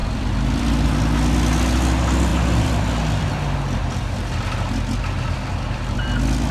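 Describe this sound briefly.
Big diesel wheel loader working under load, its engine revving up and down several times as it digs into the pile, drives and lifts its bucket.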